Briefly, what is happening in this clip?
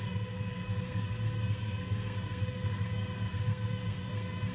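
Camera drone's propellers whining steadily while it hovers: an even, unchanging drone of several pitched tones over a low hum.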